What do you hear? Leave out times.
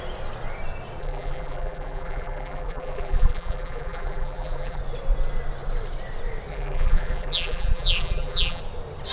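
Wild birds calling over a steady background of outdoor noise and low rumble.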